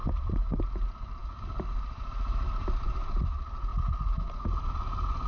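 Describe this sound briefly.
Motorcycle riding on a gravel road: its engine runs under heavy wind rumble on the microphone, with a steady high whine.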